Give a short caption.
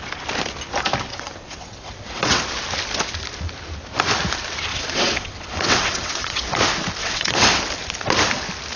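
Bearded (skeggox) axe chopping green conifer limbs.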